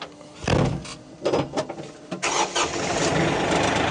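A tractor cab door slams shut with a loud thud, then the compact tractor's diesel engine starts about two and a half seconds in and settles into a steady run.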